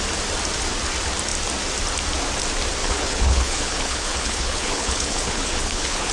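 Steady rain-like hiss with faint, irregular ticks and one soft low thump about halfway through.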